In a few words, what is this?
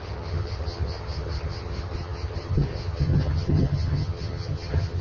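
insects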